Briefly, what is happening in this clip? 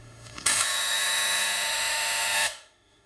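Loud, steady electrical buzz of a current-injection test rig pushing about 1800 A of mains current through one pole of an A3144 circuit breaker.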